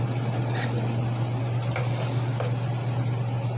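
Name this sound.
knife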